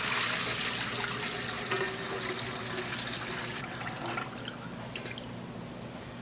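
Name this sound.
running water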